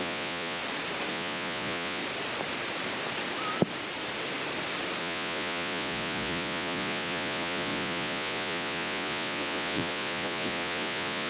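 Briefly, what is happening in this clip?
Steady rain hiss with scattered louder drops tapping close by.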